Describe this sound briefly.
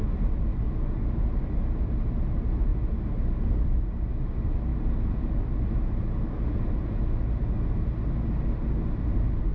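Car driving at a steady speed: a continuous deep rumble of road and tyre noise that holds even throughout.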